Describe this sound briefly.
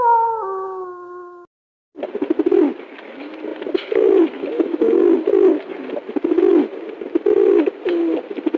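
A wolf's howl held steady.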